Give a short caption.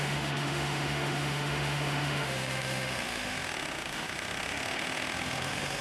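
The wood chipper's Perkins 4.2L diesel engine running steadily. Its speed shifts a couple of times.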